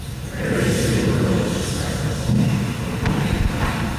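Congregation answering the Gospel in unison, many voices blurred together in a large church, followed by a sharp knock a little past three seconds in and a few low thuds.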